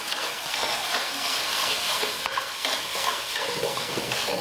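Fried rice sizzling in a wok, with a spatula stirring and scraping it in repeated strokes.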